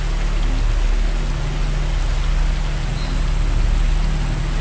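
Background soundscape of a subliminal affirmation recording: a steady hiss over a deep, steady low drone, even in level throughout.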